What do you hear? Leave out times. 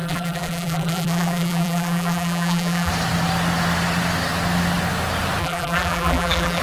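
Diesel locomotives of an approaching freight train heard at a distance as a steady low engine drone with a few held low tones.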